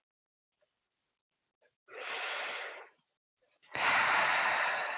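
A woman's deep breathing: one inhale about two seconds in, then a longer, louder exhale through a slightly open mouth that starts sharply about four seconds in and fades away, part of a slow yoga breathing exercise.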